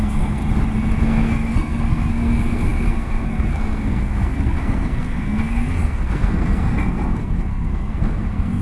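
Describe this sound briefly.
Triumph Tiger's three-cylinder engine running under way on a gravel track, heard from a handlebar camera with heavy wind and road rumble.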